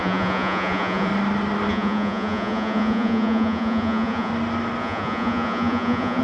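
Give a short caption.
Airbus A350-900 airliner climbing away after takeoff, its Rolls-Royce Trent XWB turbofans heard as a steady, distant jet rumble with a hiss.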